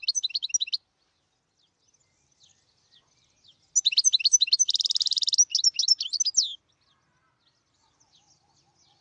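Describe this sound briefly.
European goldfinch singing.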